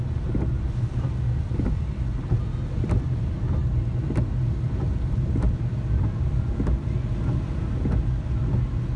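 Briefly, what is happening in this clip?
Steady low rumble of a car driving on wet roads, heard from inside the cabin in typhoon rain.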